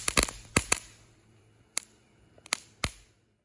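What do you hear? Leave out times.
Homemade crackling ball firework going off.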